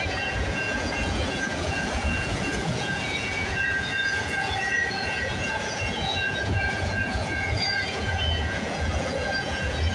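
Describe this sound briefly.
Autorack freight train rolling past, wheels clattering and rumbling on the rails with a steady high-pitched squeal.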